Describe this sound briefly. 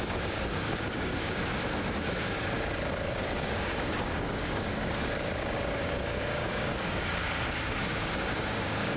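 A following vehicle driving slowly, its engine running steadily under heavy wind noise on the microphone, with a faint wavering whine.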